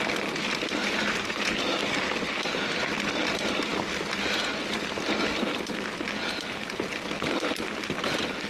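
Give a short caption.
Mountain bike riding along a trail: steady tyre and trail noise with frequent sharp clicks and rattles throughout.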